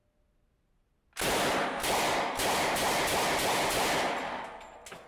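Thompson M1A1 submachine gun in .45 ACP firing one long full-automatic burst of about three seconds, starting about a second in, followed by a single sharp click near the end.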